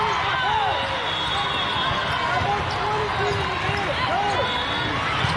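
Many short squeaks from athletic shoes on indoor sport-court floors, each rising and falling in pitch, over a steady din of crowd voices in a large hall.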